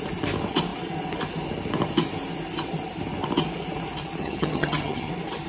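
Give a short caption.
Stuart Major model beam engine running slowly on steam, its moving parts and exhaust giving a run of light, uneven clicks over a steady hiss of steam, some of it leaking from the valve chest.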